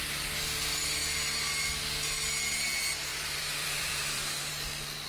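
Electric angle grinder with an abrasive disc grinding the steel of a tank road wheel, a steady motor whine under a loud harsh scraping hiss. The scraping eases a little about three seconds in.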